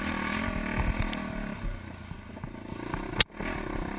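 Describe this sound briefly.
Dirt bike engine revving up and down while riding a rough trail, heard from the rider's helmet.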